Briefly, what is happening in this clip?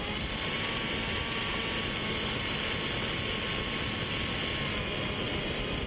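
Onboard sound of a small foam FPV plane in flight: the electric motor and propeller whine over heavy wind rush, wavering in pitch with the throttle.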